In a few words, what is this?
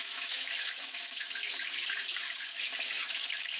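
frying onions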